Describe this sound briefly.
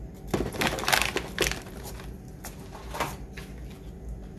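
Small packaged items being handled and packed into a cardboard box: plastic wrap and bags crinkling and rustling, with light clicks and knocks as items are set against each other, coming in irregular bursts with quiet gaps between.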